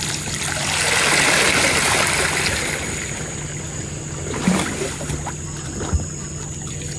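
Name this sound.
water splashing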